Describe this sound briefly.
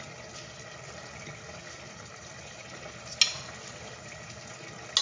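A serving utensil clinking against a glass bowl and a ceramic plate as salad is scooped from one to the other.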